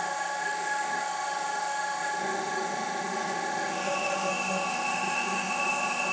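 Denford Orac CNC lathe running at 800 rpm with a small boring bar taking a slow cut in an EN16T steel cylinder: a steady mechanical whine made of several held tones, with a lower hum joining about two seconds in and a higher whine added about three and a half seconds in.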